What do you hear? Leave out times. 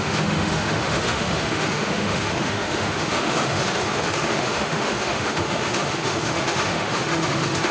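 A metal spoon stirring a thick, bubbling kalamay mixture of glutinous rice in a wok, with scattered scrapes and clicks over a steady rushing noise.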